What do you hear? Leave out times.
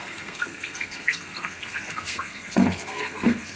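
Cat litter granules poured from a plastic scoop into a plastic litter tray.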